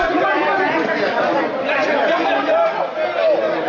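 Field sound of a rugby match: several voices of players and onlookers calling and talking at once, with no single voice standing out.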